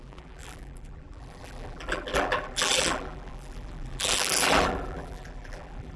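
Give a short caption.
Cordless drill-driver running in short bursts, driving screws into a dryer's sheet-metal front panel.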